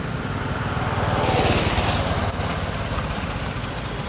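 A motor vehicle passes along the road, its engine rising and then fading, loudest around the middle. A thin, high steady squeal lasts about a second and a half near the middle.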